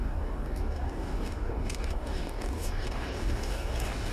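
A small hooked fish splashing at the water's surface as it is reeled in: a run of short, sharp splashes from about a second in, over a steady low rumble.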